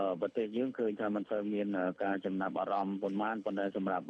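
Only speech: a man talking continuously in a radio news broadcast, with a narrow, band-limited radio sound.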